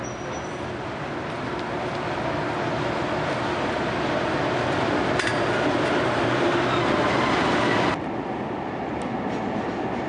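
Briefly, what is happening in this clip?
Freight trains hauled by electric locomotives passing at close range, their wheels running over the rails.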